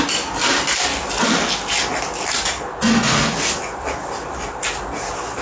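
Close-miked mouth noises of a man chewing a mouthful of food, with short wet lip smacks about twice a second that die down after about three and a half seconds.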